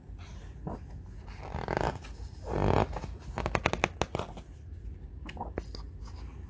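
Paper pages of a picture book being turned and handled: two soft swishes, then a quick run of flapping, rustling clicks, and a few more near the end.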